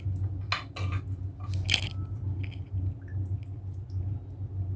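A metal spoon mixing flour-coated paneer cubes in a glass bowl: soft squishing and scraping with light clicks of the spoon on the glass, and a sharper ringing clink near the end, over a low steady hum.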